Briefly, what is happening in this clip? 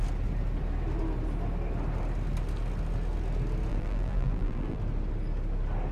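Street traffic: car engines running and passing, a steady low rumble without a break.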